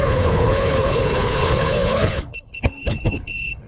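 FPV quadcopter's electric motors and propellers whining, the pitch wavering with the throttle, then cutting off abruptly about two seconds in as the drone comes down onto the pavement with a few sharp knocks. Its onboard buzzer then starts giving short, high beeps.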